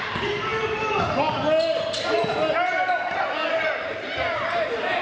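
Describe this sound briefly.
Live basketball game sound in a gym: a basketball dribbled on the hardwood floor, with players and spectators calling out, echoing in the large hall.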